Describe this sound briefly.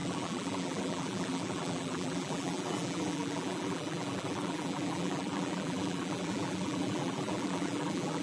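Industrial machinery running steadily: a continuous hum with hiss, unchanging throughout.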